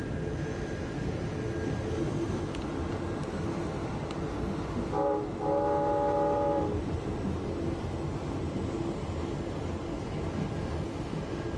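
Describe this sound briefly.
Steady rumble of a passenger rail coach rolling along the track, heard from inside the car.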